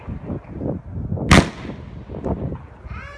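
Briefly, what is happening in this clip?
Aerial shots from a Big Fireworks Enforcer 500-gram cake bursting high overhead.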